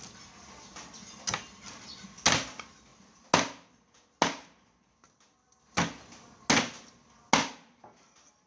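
Meat cleaver chopping through a raw duck carcass onto a wooden chopping block: a few light knocks, then about seven sharp chops, roughly one a second.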